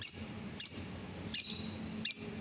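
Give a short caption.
Caged lovebird calling.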